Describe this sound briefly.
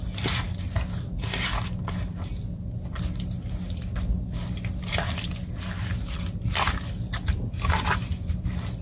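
Wet squelching and smacking of bare hands massaging seasoning into raw chicken thighs in a bowl, coming in irregular bursts over a steady low hum.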